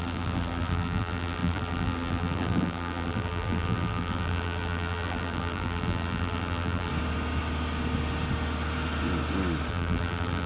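Kubota DC70 tracked combine harvester's diesel engine running steadily as the machine creeps down off the bank onto a portable bridge over a canal.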